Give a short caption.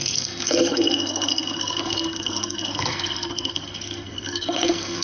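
Thin stream of tap water running from a faucet and splashing into the neck of a plastic water bottle, with small irregular splashes.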